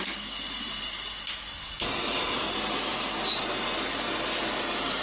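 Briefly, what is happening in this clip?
LPG gas stove burner being lit: gas hissing from the opened valve, a few sharp lighter clicks.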